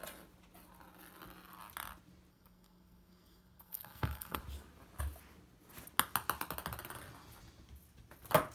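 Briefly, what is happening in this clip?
A cat batting a small ball around: scattered sharp clicks and knocks of the ball hitting the floor and door.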